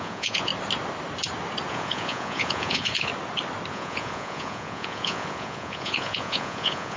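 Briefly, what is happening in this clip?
Aluminium poles of a collapsible camp chair clicking and clacking against each other as the frame is pulled apart and bundled.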